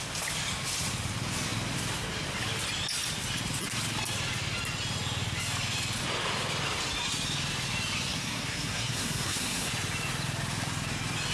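Outdoor ambience: a steady low hum with scattered light clicks and a few brief, faint high squeaks, and a short rustle about halfway through.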